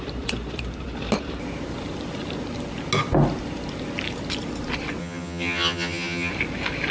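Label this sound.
pouring liquid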